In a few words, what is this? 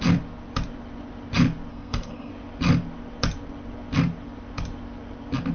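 computer mouse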